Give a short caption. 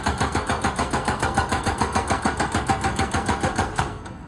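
Excavator-mounted hydraulic breaker hammering its chisel into road asphalt in a rapid, even run of blows, breaking up the pavement.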